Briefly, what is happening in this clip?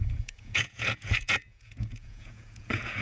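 Close handling noise as a person climbs off a plastic sled in the snow.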